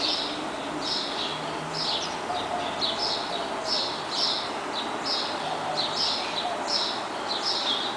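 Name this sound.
birds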